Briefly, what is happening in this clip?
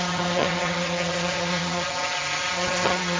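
TBS Discovery quadcopter's four DYS BE3608 630kv pancake brushless outrunner motors and propellers buzzing steadily in flight.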